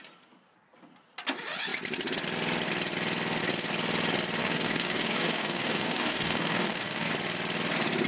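Riding mower's Briggs & Stratton Power Built 12.5 hp engine starting up suddenly about a second in, then running steadily.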